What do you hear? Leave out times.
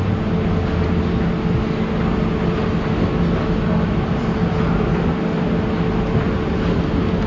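Steady food-court background noise: a constant mechanical hum with one unchanging tone over a low rumble.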